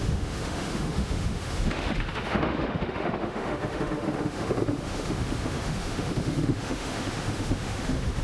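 Thunder rumbling after a lightning flash over the steady hiss of heavy rain and gusting wind, a severe supercell thunderstorm with its rotating circulation passing overhead. The thunder swells about two seconds in.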